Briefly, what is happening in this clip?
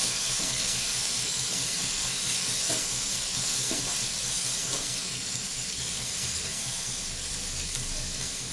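Sprouted moong beans and chickpeas sizzling in hot oil with fried onions in a nonstick frying pan, stirred with a wooden spatula that clicks against the pan now and then.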